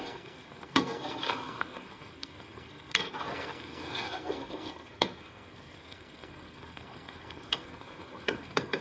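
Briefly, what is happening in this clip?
Chicken karahi curry sizzling steadily in a metal karahi.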